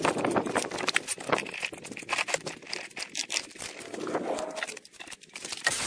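Footsteps crunching on gravel and loose stone chips, with irregular sharp clicks and knocks of stone pieces.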